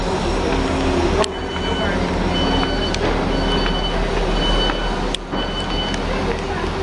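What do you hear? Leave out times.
Class 158 diesel multiple unit idling at the platform, a steady low engine drone.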